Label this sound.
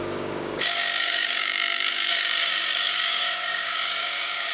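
drill press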